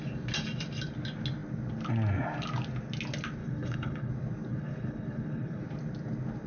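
Broth dripping and splashing back into a slow cooker as a wire skimmer lifts cooked meat out, with scattered light clicks of the metal skimmer against the pot. There is a steady low hum underneath and a brief louder sound about one and a half seconds in.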